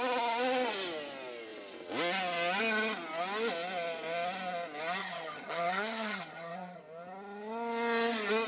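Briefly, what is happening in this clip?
HPI Baja 5T's 26cc two-stroke petrol engine with a Jet-Pro tuned pipe, revving up and down over and over as the throttle is worked, with a couple of short drops to a low note when the throttle is let off.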